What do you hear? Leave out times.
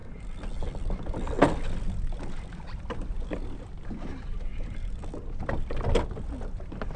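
Small waves slapping and lapping against the hull of a drifting fiberglass skiff, in a quick irregular patter, with a few louder slaps over a steady low rumble.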